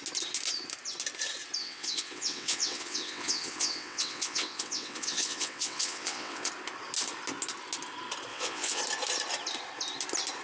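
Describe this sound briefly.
Wood campfire crackling, with irregular sharp pops throughout, and birds chirping in the background.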